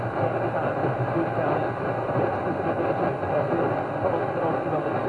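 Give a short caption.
Steady rushing static from a Philco 37-60 tube radio's speaker, tuned to a distant AM station on 1490 kHz. The noise fills the band up to a sharp treble cutoff, and no clear program audio stands out above it.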